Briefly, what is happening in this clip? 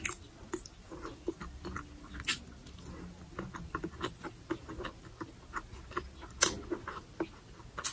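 Close-miked chewing of a steamed green siomai dumpling: wet mouth sounds with many sharp, irregular clicks.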